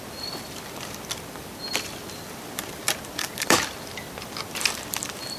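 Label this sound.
cracks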